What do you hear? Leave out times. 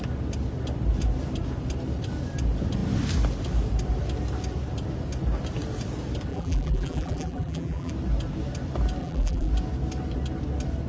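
Steady low hum of a car idling and creeping in slow traffic, heard from inside the cabin, with scattered faint ticks and irregular low thumps.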